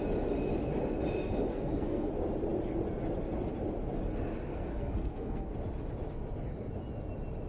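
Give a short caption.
MBTA Orange Line subway car running through the tunnel, heard from inside the car: a steady rumble of wheels on rail.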